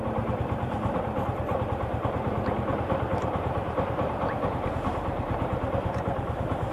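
Motorcycle engine idling steadily with an even, fast low pulse.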